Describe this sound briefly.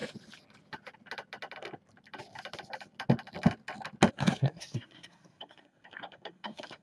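Close handling noises: irregular bursts of rustling and scraping with many small clicks, from hands working a small pointed tool and a thin blue plastic strip.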